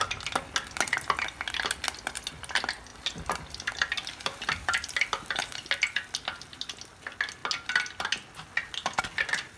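Hot oil crackling and sizzling with many irregular small pops, from battered boiled eggs deep-frying.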